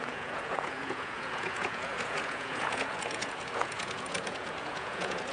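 G-scale model tank cars rolling along garden track, their wheels clicking irregularly on the rails over a steady rolling noise.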